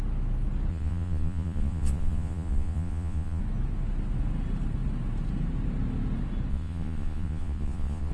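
Steady low rumble of vehicle engines idling and creeping in a dense traffic jam, with one faint click about one and a half seconds in.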